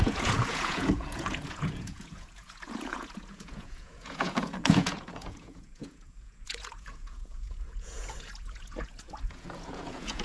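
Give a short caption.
Water splashing and sloshing as a wire-mesh fish trap is handled at the side of a wooden longboat and worked back into the river, with a few sharp knocks and rattles of the trap against the boat.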